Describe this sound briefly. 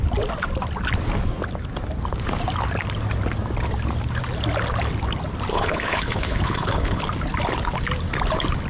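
Small waves lapping and splashing irregularly against an inflatable float tube, over a steady low rumble of wind on the microphone.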